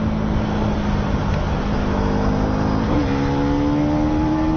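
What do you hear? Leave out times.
KTM Duke's single-cylinder engine running under way at rising road speed, its note dipping and climbing several times with throttle and gear changes, over heavy wind rush on the microphone.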